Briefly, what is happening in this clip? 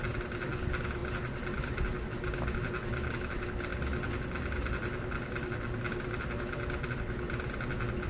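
Steady room hum with a constant low tone, broken by a few faint clicks.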